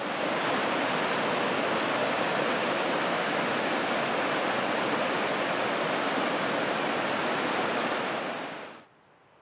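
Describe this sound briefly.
River Tweed rushing over a shallow rocky rapid.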